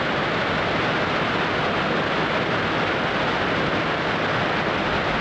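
Steady, even rushing of running water from a mountain stream.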